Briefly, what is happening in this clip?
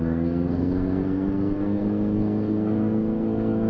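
Motorcycle engine running under way.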